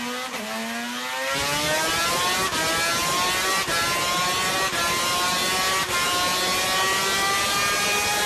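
Suter MMX 500's 576 cc two-stroke V4 race engine running flat out on a dynamometer. It is loud, its pitch climbs steadily, and it cuts out briefly four times along the way.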